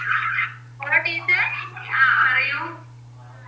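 A person speaking in short phrases over a video-call line, with a steady low hum underneath.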